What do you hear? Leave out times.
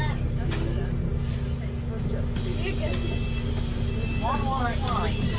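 Cabin sound of a New Routemaster (Wrightbus NB4L) hybrid double-decker bus under way.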